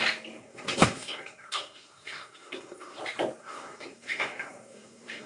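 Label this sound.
kitten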